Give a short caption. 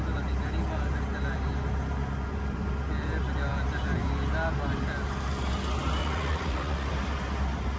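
Auto-rickshaw's small engine running steadily while under way, heard from inside the open passenger cabin.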